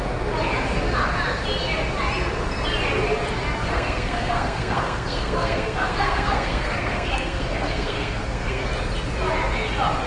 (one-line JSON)
{"title": "Yilan Station, Yilan City - In the station lobby", "date": "2014-07-05 11:01:00", "description": "In the station lobby, Voice message broadcasting station, A lot of tourists\nSony PCM D50+ Soundman OKM II", "latitude": "24.75", "longitude": "121.76", "altitude": "12", "timezone": "Asia/Taipei"}